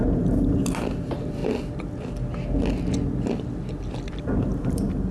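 Close-miked chewing of crunchy black sesame-flavored almonds, with a few sharp crunches between bouts of chewing.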